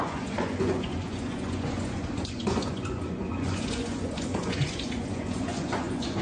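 Kitchen tap running steadily, with a few light clinks and knocks over it.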